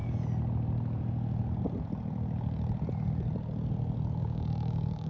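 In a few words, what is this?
boat engine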